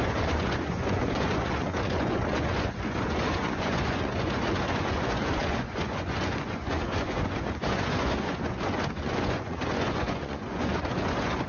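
Loud wind buffeting the microphone: a dense rush with irregular gusts and surges.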